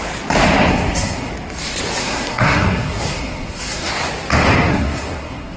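Bare feet stamping onto foam tatami mats three times, about two seconds apart, during the stepping stamps of the Shotokan kata Heian Sandan; each is a heavy thud that rings briefly in the hall.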